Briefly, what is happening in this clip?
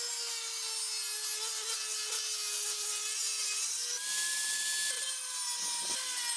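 Angle grinder with a cut-off disc cutting through a steel circular saw blade.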